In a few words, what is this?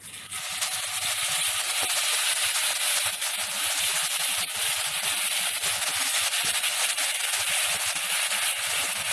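frying chicken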